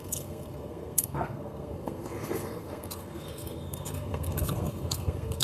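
Close-up chewing of a mouthful of beef and rice, with sharp wet clicks and smacks of the mouth, the loudest about a second in and more of them in the second half.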